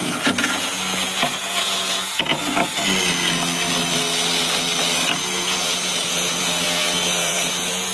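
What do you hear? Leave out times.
Power tool running steadily, with scattered knocks as it works the wood.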